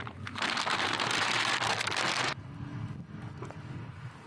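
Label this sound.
plastic bag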